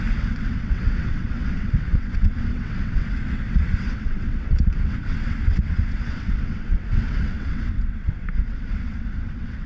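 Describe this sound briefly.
Salomon Rocker II skis hissing and scraping over groomed snow during a fast descent, with wind buffeting the microphone.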